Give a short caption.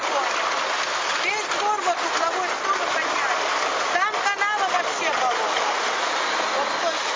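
Steady rush of sewage water pouring out of an opened manhole onto the street, with voices over it.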